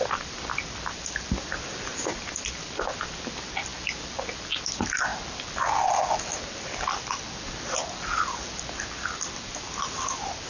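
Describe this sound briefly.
A person biting and chewing a macaron: a run of short crackles and clicks from the shell and mouth.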